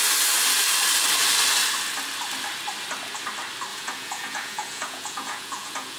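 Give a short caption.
Water poured into a caldero of rice toasted in hot oil.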